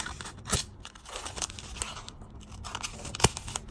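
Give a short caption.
Small plastic bag of resin diamond-painting drills being handled and opened, with irregular crinkling, tearing and rustling, and the loose drills tipped out into a plastic tray.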